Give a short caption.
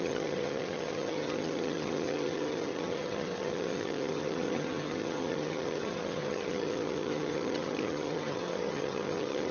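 Stand-up tanning booths running with their UV tubes lit: a steady whirring hum that does not change.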